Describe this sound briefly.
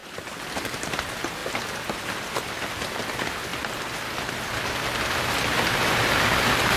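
Rain falling, fading in from silence and swelling steadily louder, with scattered sharper drop ticks.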